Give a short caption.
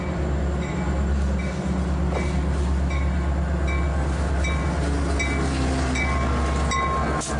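Metra MP36PH-3S diesel locomotive, with an EMD 16-645 prime mover, approaching and passing close by at a station platform. Its engine drone is loud and steady.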